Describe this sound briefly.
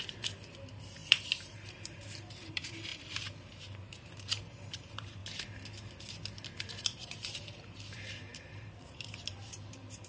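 A square sheet of origami paper being folded and creased by hand: scattered short crackles, rustles and taps of the stiff paper, over a faint steady low hum.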